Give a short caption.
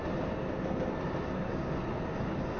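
Kintetsu 12200 series electric train running along the line: a steady rumble of wheels on rail with a faint motor whine that drifts slightly in pitch.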